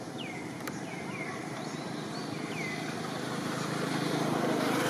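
A motor vehicle's engine hum, growing louder toward the end as it approaches. Above it, short high chirps that fall in pitch repeat about once a second.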